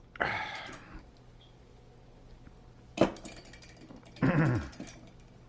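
A wine bottle being handled and worked open with some difficulty: a rustle about half a second in, a sharp click a little past halfway, then a short sound falling in pitch, over a steady low hum.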